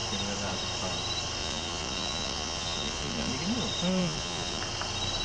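Night insects, crickets, chirping in a steady pulsing trill, with brief faint low voices near the middle.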